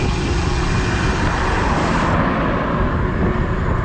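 Wind rushing over a GoPro Hero 9's microphone on a moving bicycle, a steady, gusty low rush, mixed with road traffic noise.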